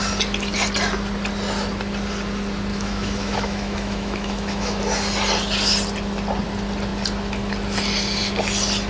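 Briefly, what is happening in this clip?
Close-miked chewing, lip smacks and small wet mouth sounds of people eating fatty boiled pork and crisp lettuce leaves, with scattered clicks, over a steady low electrical hum.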